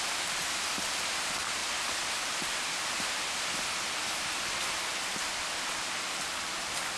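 Steady hiss of rain, with scattered drops ticking about twice a second.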